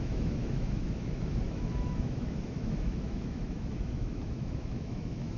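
Outdoor wind rumbling on the microphone, mixed with the steady wash of sea surf.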